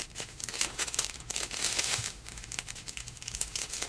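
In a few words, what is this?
pack wrapper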